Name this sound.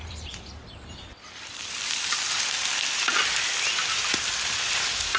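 frying food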